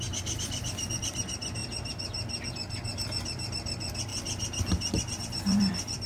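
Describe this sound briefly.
A steady high-pitched trill at two pitches over a low hum, broken by a few sharp clicks from dissecting instruments being handled.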